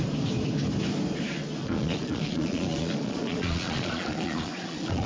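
Water from a handheld shower sprayer running and splashing over a dog's coat into a bathtub, with uneven little splashes throughout.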